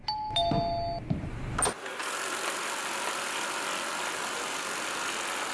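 Two-tone doorbell chime, a higher note then a lower one (ding-dong), followed about one and a half seconds in by a sharp click and then a steady hiss.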